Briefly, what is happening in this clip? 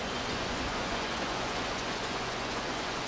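Heavy tropical downpour: a steady hiss of rain pouring onto the water.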